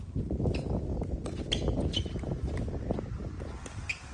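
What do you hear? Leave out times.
Pickleball rally.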